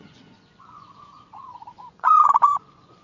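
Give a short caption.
Zebra dove (perkutut) singing over and over.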